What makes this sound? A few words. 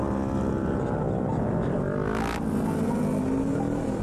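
motorcycle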